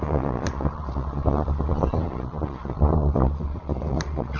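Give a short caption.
Australian magpie giving sets of short, falling calls as it swoops at a cyclist, over steady wind and riding rumble on the microphone.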